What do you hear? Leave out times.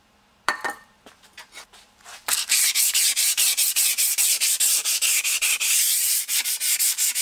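An abrasive scouring pad is scrubbed rapidly back and forth along a steel hand-saw blade, making a loud, fast rasping rub that scours off rust loosened by a vinegar soak.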